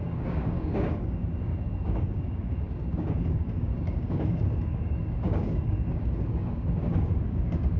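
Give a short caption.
JR Kyushu 813 series electric train running at speed.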